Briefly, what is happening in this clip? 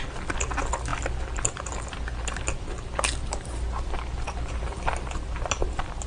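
Close-miked chewing of a mouthful of salmon nigiri sushi (raw salmon on vinegared rice), with many small wet mouth clicks and smacks, over a steady low hum.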